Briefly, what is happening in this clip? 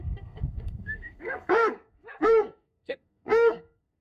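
Old Rottweiler barking: four barks in quick succession.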